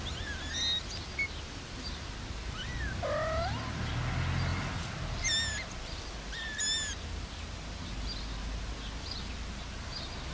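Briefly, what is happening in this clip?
Young kittens mewing: short, high calls that rise and fall, scattered throughout at irregular intervals.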